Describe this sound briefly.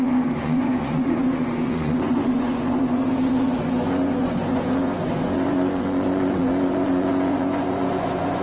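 Ford Supervan 3's Cosworth racing engine idling loudly through open exhausts.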